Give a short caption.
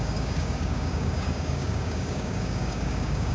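Boat engine running steadily alongside a barge: a low, even drone.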